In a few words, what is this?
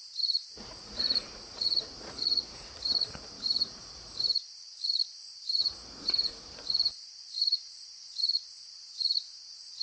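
frying fish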